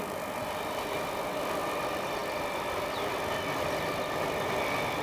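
A motor vehicle's engine running steadily, getting slightly louder.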